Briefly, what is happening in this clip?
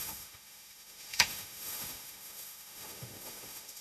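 African elephant browsing in a thorny bush close by.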